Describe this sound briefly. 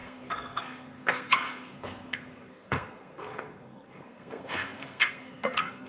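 Ceramic wall tiles clinking and scraping as they are handled, slid and pressed into thinset.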